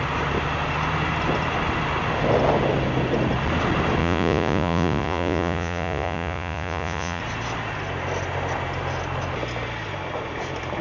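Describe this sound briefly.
Jeep TJ driving, heard from under the front axle: the engine and drivetrain run under a steady rush of tyre and road noise.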